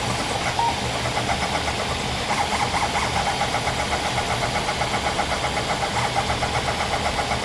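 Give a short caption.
Stepper motors of a converted Hypercube 3D printer driving the print head at high speed, a whining buzz that pulses rapidly and rhythmically as the head darts back and forth, over a steady low hum.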